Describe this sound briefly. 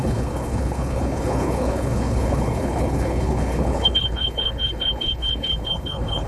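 Piston engine and propeller of a light single-engine aircraft droning steadily inside the cockpit through the final approach, touchdown and landing roll.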